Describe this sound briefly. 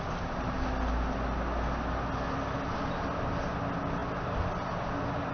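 Steady drone of a 2018 Nova Bus LFS diesel city bus running, heard from inside the cabin near the front door: low engine rumble and road noise, with a faint whine that comes and goes.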